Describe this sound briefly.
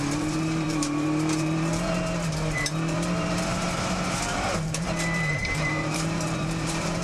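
Opel rally car's engine heard from inside the cabin, running hard on a gravel stage, its pitch repeatedly dropping and climbing again as the driver shifts and lifts. Steady tyre and gravel noise runs underneath.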